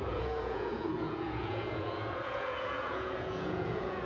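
A steady low rumble with a faint hum above it, starting abruptly and holding an even level.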